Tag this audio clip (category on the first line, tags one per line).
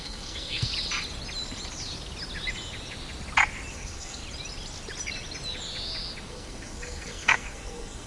Sound effects > Animals
BIRDSONG
FROGS
LAKE
NATURE
WILDLIFE